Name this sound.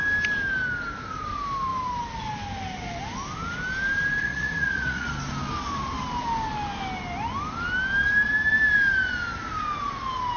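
siren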